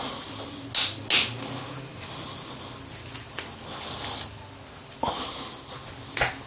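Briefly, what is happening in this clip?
Hands slapping and pressing a ball of very stiff dough between the palms.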